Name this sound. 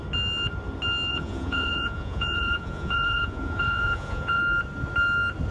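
backup alarm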